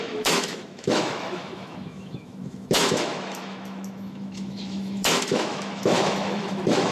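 Semi-automatic AR-15 pistol with a Troy Claymore muzzle brake firing single shots at uneven intervals, about seven sharp reports, some louder than others, each with a short ringing tail.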